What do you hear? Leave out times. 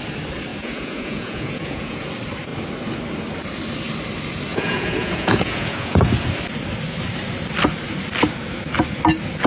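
Steady hiss of a waterfall.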